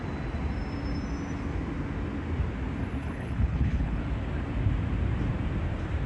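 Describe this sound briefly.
City street traffic noise: a steady hum of passing cars, vans and buses.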